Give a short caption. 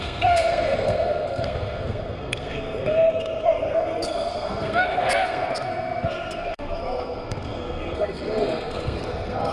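Basketball game on a hardwood gym floor: the ball bouncing off the floor in scattered sharp knocks, sneakers squeaking in short rising and falling chirps, and players' voices calling out, all echoing in the large hall.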